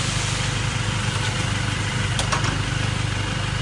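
A vehicle engine idling steadily, with a couple of light clicks about two and a half seconds in.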